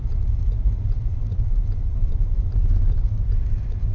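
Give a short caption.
Loud, steady low rumble of a car driving, road and engine noise picked up by a dashcam inside the cabin while passing through a tunnel.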